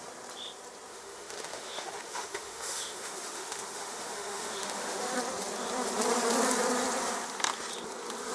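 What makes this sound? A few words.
honeybee swarm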